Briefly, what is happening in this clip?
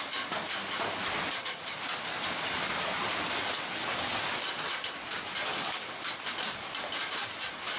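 Hail falling: a dense, steady patter of countless small stones striking the ground.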